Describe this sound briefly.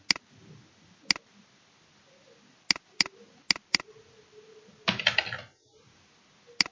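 Single mouse clicks.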